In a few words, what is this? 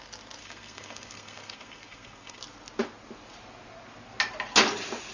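cup noodles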